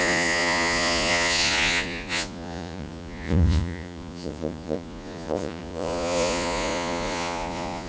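Pencil scratching across notebook paper in drawing strokes, for about two seconds and again from about six seconds in. A dull knock comes about three and a half seconds in, with a few light ticks after it.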